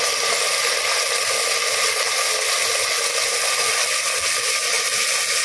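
Onions, potatoes and just-added tomatoes sizzling in hot oil in an aluminium pressure cooker, a steady, even hiss.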